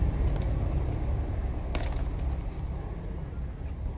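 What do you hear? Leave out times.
Outdoor ambience: low rumble on the microphone as the phone camera is carried over the ground, with a steady high insect buzz behind it and a couple of faint clicks.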